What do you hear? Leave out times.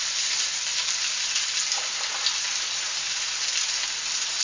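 Slices of French toast sizzling in butter and oil in a nonstick frying pan, a steady hiss.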